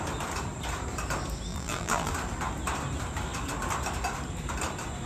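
Outdoor ambience: rapid, irregular clicking and chirping, several clicks a second, over a steady low rumble.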